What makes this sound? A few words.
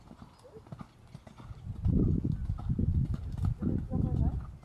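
horse hooves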